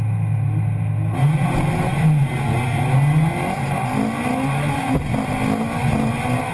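Honda Civic 1.6 VTEC four-cylinder race engine heard from inside the car, held at steady high revs on the start line, then launching about a second in. After the launch the revs climb in short rising steps over loud tyre and gravel noise, with one sharp knock near the end.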